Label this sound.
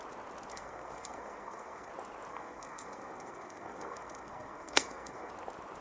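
background noise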